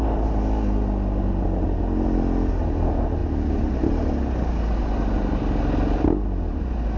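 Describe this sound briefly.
BMW R1200GS Adventure's flat-twin boxer engine running through an SC Project GP aftermarket exhaust while riding in traffic. The revs rise and fall with the throttle.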